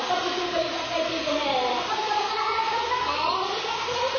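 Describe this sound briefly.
Long inflated collagen-casing tube squealing as it is stretched and handled.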